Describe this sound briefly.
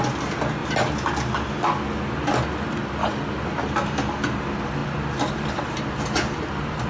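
Scattered, irregular light clicks and taps of hands working a fuel line and its fitting onto a motorcycle's in-tank fuel pump, over a low steady hum.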